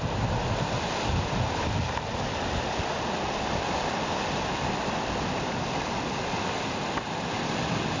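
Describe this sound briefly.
Heavy sea surf breaking and churning around rocks, a steady rush of white water.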